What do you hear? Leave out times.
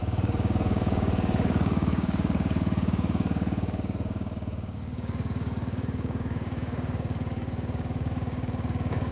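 Sears Suburban 12 garden tractor's small engine running steadily.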